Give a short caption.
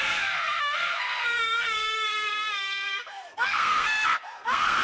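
High-pitched wailing, screaming voice.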